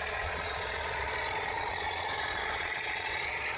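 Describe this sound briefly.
Model railway diesel locomotive and coaches running along the track.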